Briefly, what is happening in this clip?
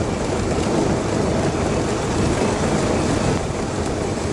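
Ride-on miniature railway train running steadily along its track, a continuous rumble of wheels and drive heard from aboard.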